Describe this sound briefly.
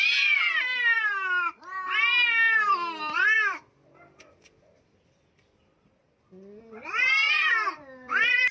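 Two domestic cats yowling at each other in a standoff.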